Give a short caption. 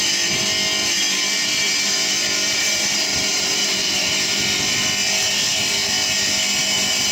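Rail-mounted marble cutting machine with a diamond circular blade running and cutting through a marble slab: a steady, loud high-pitched motor whine with grinding that holds even throughout.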